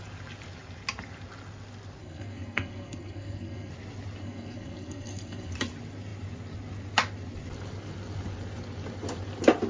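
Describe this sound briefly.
Udon noodles and vegetables frying in a pan over a gas flame, a steady sizzle over a low hum.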